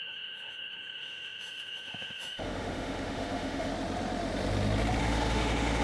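A faint, steady chorus of frogs, cut off about two seconds in by the engine of a Mercedes-Benz Sprinter van. The van is driving along a sandy dirt track and grows louder as it approaches and passes.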